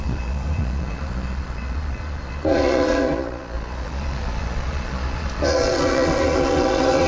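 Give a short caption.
A BNSF GE freight locomotive's Nathan K5HL five-chime horn sounds the grade-crossing signal, two long blasts, one short and a final long one, over the low rumble of the approaching train. Before the horn, a crossing bell rings faintly.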